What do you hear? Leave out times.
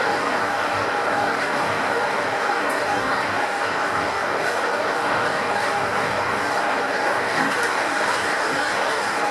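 Metal lathe running steadily, its geared headstock whining, while a cutting tool works in the bore of the spinning metal workpiece.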